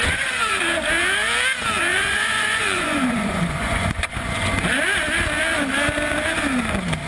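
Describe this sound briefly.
Kart cross buggy's 600cc Yamaha R6 inline-four motorcycle engine at racing revs, heard on board: the pitch climbs and drops again and again with gear changes and lifts of the throttle.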